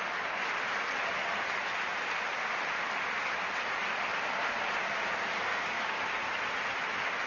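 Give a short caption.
Audience in a large concert hall applauding: dense, even clapping at a steady level throughout.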